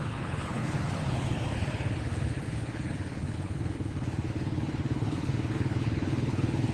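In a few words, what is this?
motorcycle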